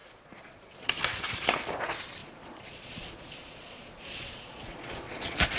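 Sheets of photocopy paper rustling and sliding across a tabletop as they are shifted and lifted by hand, in several bursts, the loudest near the end.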